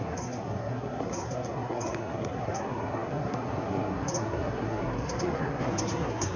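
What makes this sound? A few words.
surf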